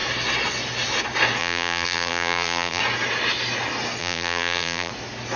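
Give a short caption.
Oxy-acetylene torch flame hissing steadily as it gas-welds a car's steel chassis rail, with scattered crackles and pops.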